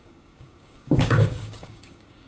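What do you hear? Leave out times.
Cats scrabbling and bumping about in a cardboard box.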